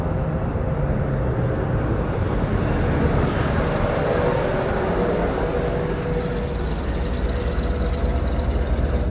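Vintage coach's engine running steadily as the coach drives along, growing a little louder about halfway through and then easing off.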